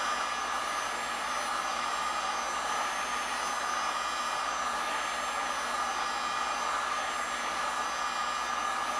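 Heat gun running steadily: a loud rush of hot air with a steady whine from its fan, blowing on an aluminium thermal plate to preheat it so the solder on the power transistors' collector pins can be melted out.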